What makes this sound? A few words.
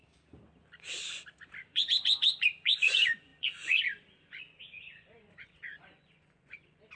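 bulbul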